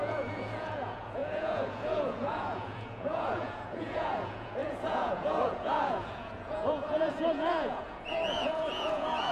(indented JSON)
{
  "title": "Pl. Bellecour, Lyon, France - Lyon 1995",
  "date": "1995-11-24 10:00:00",
  "description": "Lyon 1995 - Manifestations contre le plan \"Juppé\" - réforme des retraites et de la Sécurité Sociale\nLes grèves de 1995 en France contre le plan Juppé de 1995 furent à leur époque les plus importantes depuis celles de Mai 682. Le nombre moyen annuel de jours de grève en 1995 a été six fois supérieur à celui de la période 1982-19943. Du 24 novembre au 15 décembre, des grèves d'ampleur ont eu lieu dans la fonction publique et le secteur privé contre le « plan Juppé » sur les retraites et la Sécurité sociale. Le mouvement social de l'automne 1995, souvent réduit à la grève des transports publics, très visible et fortement médiatisée, a concerné également les grandes administrations (La Poste, France Télécom, EDF-GDF, Éducation nationale, secteur de la santé, administration des finances, ...).",
  "latitude": "45.76",
  "longitude": "4.83",
  "altitude": "172",
  "timezone": "Europe/Paris"
}